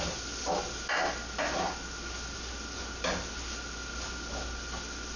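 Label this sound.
frying pan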